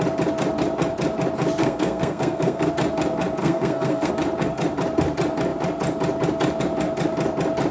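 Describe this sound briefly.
CNY computerised home embroidery machine stitching a test design: a rapid, even needle clatter over a steady motor whine.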